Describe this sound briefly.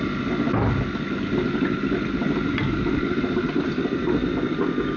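Pancakes cooking in a non-stick frying pan on a gas ring, under a steady low hiss.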